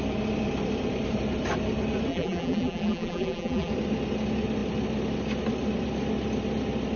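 An engine running steadily at idle, with a couple of faint clicks.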